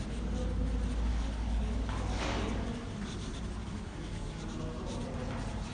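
Hand writing on a textbook page: soft scratching strokes on paper, the longest about two seconds in.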